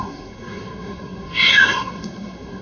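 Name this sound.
cat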